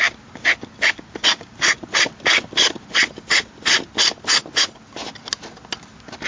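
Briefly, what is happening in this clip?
Close handling noise of the camera and the screw-on fisheye conversion lens being threaded onto it.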